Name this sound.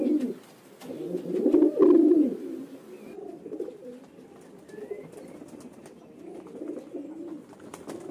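pigeon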